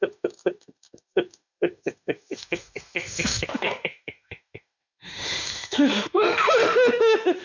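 Laughter: a run of short, evenly spaced laughs, then after a brief pause, louder and longer laughing through the last few seconds.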